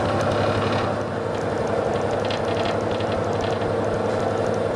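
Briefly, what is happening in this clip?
A boat engine running steadily, heard from on board the moving boat.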